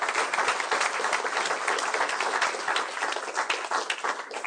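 Audience applauding: a dense run of many hand claps that starts to thin out near the end.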